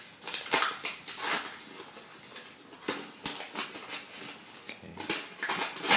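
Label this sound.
paper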